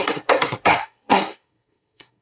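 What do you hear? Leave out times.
Sharp percussive strikes: four quick ones, a short pause.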